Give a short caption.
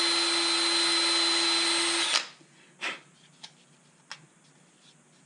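Cordless drill running at a steady speed as it drills a hole in a small handheld part.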